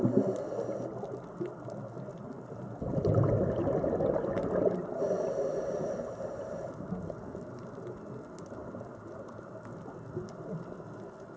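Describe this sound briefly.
Underwater camera audio.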